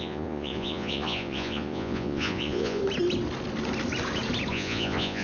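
A group of Pekin ducklings peeping: many short, high peeps that overlap irregularly and grow busier in the second half.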